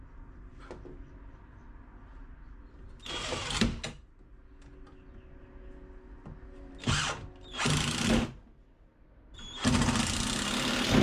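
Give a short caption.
Cordless drill-driver running in several short bursts.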